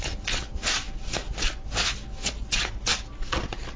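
A deck of tarot cards being shuffled by hand: a rhythmic run of quick swishing strokes, about four or five a second.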